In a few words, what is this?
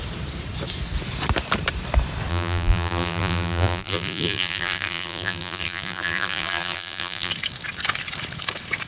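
frying egg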